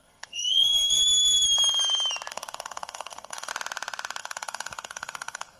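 Laysan albatrosses in courtship dance: a high whistled call lasting about a second and a half, then a rapid, even clatter of bill-clappering for about four seconds.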